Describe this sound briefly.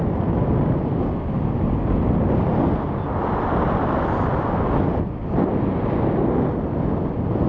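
Wind rushing over a GoPro's microphone during a paraglider flight.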